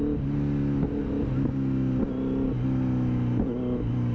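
Kawasaki Z900 rolling along after its engine has cut out from an empty fuel tank, a steady drone that drops in pitch in small steps as the bike slows.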